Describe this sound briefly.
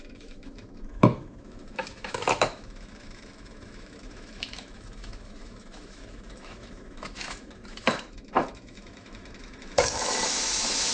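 Butter and olive oil in a hot non-stick frying pan.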